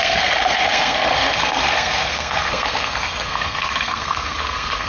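Carbonated 7-Up poured from a can onto ice in a plastic cup, fizzing with many small pops. A faint note rises slowly as the cup fills, and the fizz fades gradually.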